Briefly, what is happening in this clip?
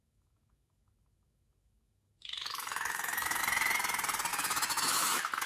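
Slime and air squeezed out through the neck of a balloon into a bowl of liquid slime.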